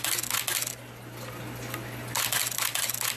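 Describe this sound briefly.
Nikon D60 DSLR with its back cover off, its mirror and shutter firing in two rapid bursts of clicks.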